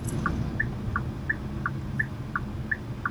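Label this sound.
turn signal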